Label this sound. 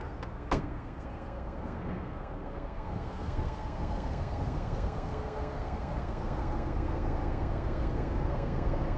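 car door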